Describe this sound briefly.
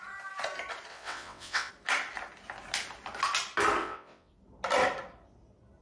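Irregular clicks, taps and rustles of small plastic items and packaging being handled and put away, some sharper knocks among them.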